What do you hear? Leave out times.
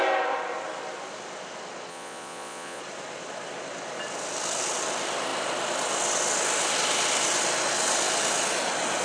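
Norfolk Southern diesel freight locomotive's air horn sounding the grade-crossing signal: two long blasts, a short one and a long one. After the horn stops, the locomotives' engines and the train's wheels on the rails grow louder as it draws near.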